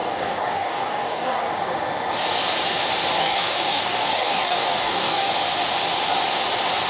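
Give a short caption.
Steady machinery noise.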